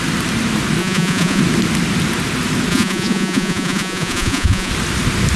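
Steady rain falling on the bush, an even hiss with a low rumble underneath and a couple of dull thumps about two-thirds of the way through.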